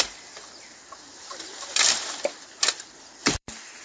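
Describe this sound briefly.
A garden hoe striking and scraping hard ground.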